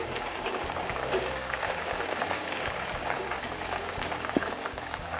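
Tempe pieces deep-frying in hot oil in a wok, sizzling steadily with dense small crackles, while a wire spider strainer and spatula scoop them out of the oil.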